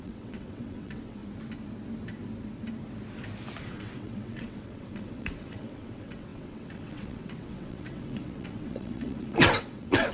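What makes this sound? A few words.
cough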